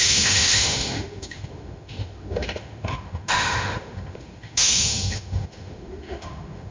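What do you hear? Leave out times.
Steel sword blades clashing.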